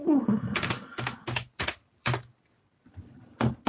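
Computer keyboard being typed on: irregular key strikes for the first couple of seconds, a short pause, then two more strikes near the end. A brief murmured voice sounds under the first second of typing.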